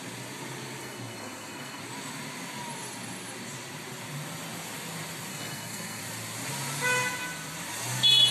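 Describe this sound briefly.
Lamborghini Aventador's V12 engine idling with a steady low rumble.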